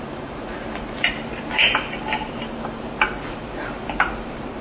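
Knife and fork clinking against a plate while cutting a waffle: several sharp, separate clinks, the loudest about two seconds in.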